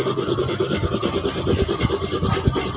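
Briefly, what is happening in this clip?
Green colour pencil shading on paper: rapid, repeated back-and-forth strokes rubbing across the page.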